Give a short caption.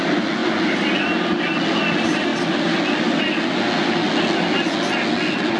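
Pack of 250cc four-stroke supercross bikes racing around an indoor stadium track, their engines blending into a steady, echoing din, with voices mixed in throughout.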